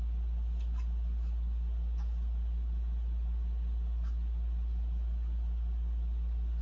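Steady low hum of a machine or mains electrics running throughout, with a few faint light clicks scattered through it.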